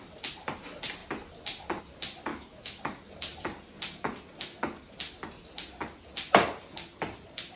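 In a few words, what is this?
jump rope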